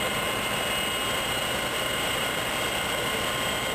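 Fire engine running steadily, its engine driving the water pump that feeds the hoses: a loud even drone with a few steady high whining tones over it.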